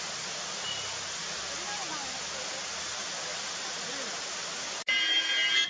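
Steady rush of a stream pouring over rocks below a waterfall, with faint voices of people in the water. About five seconds in it cuts off suddenly and a shrill steady tone starts.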